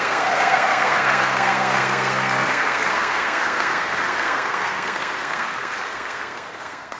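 Audience applauding, the clapping dying away over the last three seconds.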